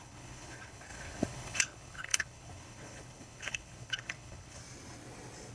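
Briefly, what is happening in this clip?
Scattered sharp clicks and light taps of a caulk tube and small tools being handled as caulk is readied for the underside of a model sidewalk piece.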